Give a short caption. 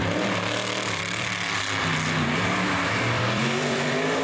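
Mega truck's big race engine running hard on a dirt track, its pitch repeatedly rising and falling as the throttle is worked through the turns, over a steady hiss of tyres and flung dirt.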